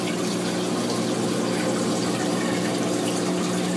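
Steady low hiss with a faint electrical hum underneath: the recording's background noise, with no whispering.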